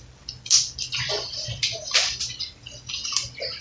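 Slime being stretched and squeezed between the hands, making irregular wet clicks and small pops, with one sharp loud pop a little under a second in and another near the end.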